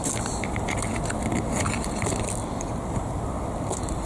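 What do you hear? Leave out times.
Scattered light clicks and small scrapes of a short metal tube being pushed firmly into a plastic toy tractor wheel hub by hand, over a low steady background rumble.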